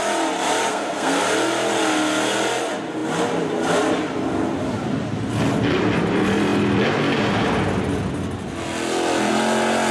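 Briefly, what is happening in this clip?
Lifted mud trucks on big tractor-tread tyres revving hard as they plow through water and mud, the engine pitch climbing and falling with the throttle.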